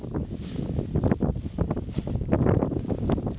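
Wind buffeting the microphone, with repeated irregular swishes and swats of a twig broom beating out burning dry grass.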